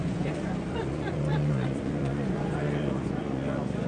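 Crowd of people talking at once, with voices overlapping, over a steady low hum.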